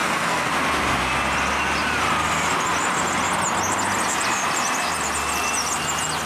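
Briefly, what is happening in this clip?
ZSSK class 671 double-deck electric multiple unit running away along the track.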